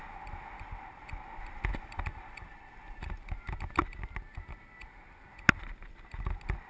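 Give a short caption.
Mountain bike riding fast down a dry dirt singletrack: a steady rumble of tyres on the dirt and wind over the action camera, with frequent clicks and knocks as the bike rattles over bumps.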